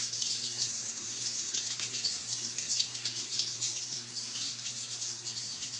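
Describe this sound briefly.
Chicken roulades deep-frying in hot oil in a pan: a steady crackling sizzle, over a steady low hum.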